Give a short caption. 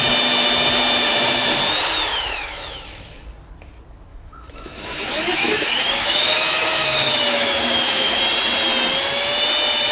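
Electric drill spinning a cup brush against the rusty steel of end-cutting pincers held in a vise, scrubbing off rust.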